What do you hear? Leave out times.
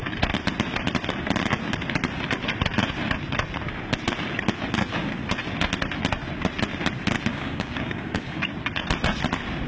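Professional fireworks display: aerial shells launching and bursting in a dense, continuous barrage.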